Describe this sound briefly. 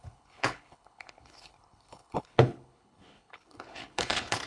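Clear acrylic stamp block and a stamp-cleaner bottle handled on a cutting mat: two sharp knocks.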